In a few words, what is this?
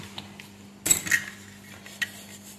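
hand tools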